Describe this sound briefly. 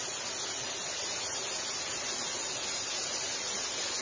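Steady, loud noise of heavy rain and fast-flowing floodwater in a flooded street.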